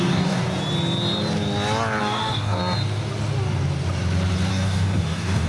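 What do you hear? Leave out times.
Engines of a pack of stock cars, old hatchbacks, running hard as they race round a dirt track, a steady low drone of many engines together.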